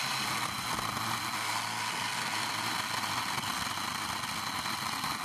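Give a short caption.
Craftsman V20 10-inch battery chainsaw running steadily, its chain cutting into a tough hardwood stump without being pressed down.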